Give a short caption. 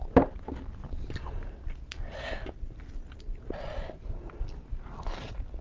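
A person chewing and biting mouthfuls of chicken biryani with rice and chicken leg, a steady run of irregular wet mouth noises and short clicks.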